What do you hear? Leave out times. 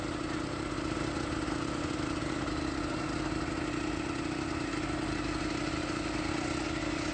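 A motorboat's engine running steadily with a strong, even drone.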